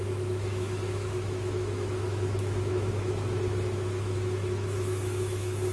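Steady electric hum of a kitchen fan motor, a low drone with a constant higher tone over it and a light hiss.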